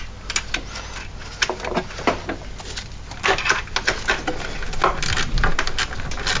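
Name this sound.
bolts and tools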